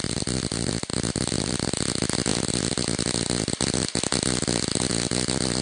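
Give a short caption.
Ruhmkorff induction coil running: its make-and-break interrupter buzzing steadily while a high-voltage spark arc crackles across the gap between its two pointed brass electrodes.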